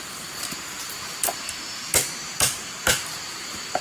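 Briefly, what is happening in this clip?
Machete chopping into a thin wooden pole on the ground.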